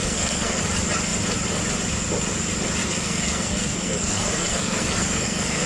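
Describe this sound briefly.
Steady low mechanical hum with a faint hiss, and now and then a soft scrape of a wooden spoon stirring stew in a metal pot.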